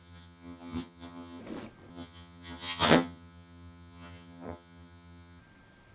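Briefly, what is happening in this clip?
Hands opening and handling a box of trading cards.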